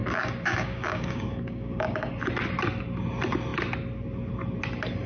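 Small screwdriver and fingers working at a plastic fuel pump module, prying at the fuel pressure regulator: a string of light, irregular clicks and scrapes of metal on plastic.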